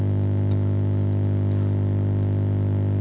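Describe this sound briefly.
Steady low electrical hum, mains hum picked up by the recording setup, with a few faint clicks.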